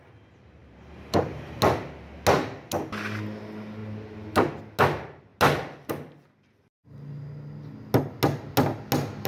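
Claw hammer driving wooden pegs into the joints of a wooden door frame: sharp blows about half a second apart, then, after a brief break, a quicker run of about ten strikes.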